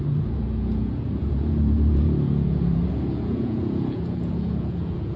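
Cat purring while being brushed: a low, pulsing rumble that grows loudest about halfway through.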